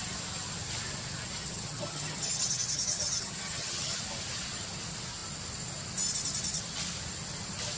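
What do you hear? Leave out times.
Steady high-pitched drone of forest insects.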